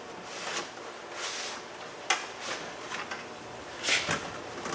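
Truck door window glass being slid up and pressed into its rubber run channel: faint rubbing and scraping, with a few light knocks of glass against the door frame.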